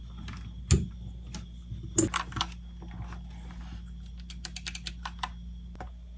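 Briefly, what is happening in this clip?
Typing on an Ajazz K870T mechanical keyboard with Ajazz Red linear switches.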